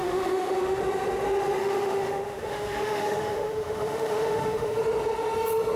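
JR E233-series electric train accelerating out of a station. Its traction motors whine in several tones that rise steadily in pitch over rail and wheel noise as the cars pass.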